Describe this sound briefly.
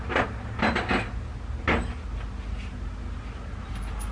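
Metal hand tools clinking as a socket is sought out and fitted.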